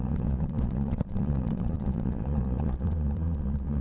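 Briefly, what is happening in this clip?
A motorcycle engine running at riding speed on a gravel road, its note changing a few times with the throttle, over wind rush and frequent short knocks and rattles from bumps in the road.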